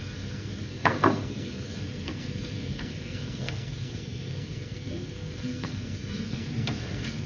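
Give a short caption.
Pork belly sizzling and frying in a pan on a gas burner while it is stirred with chopsticks, which tap and scrape against the pan now and then.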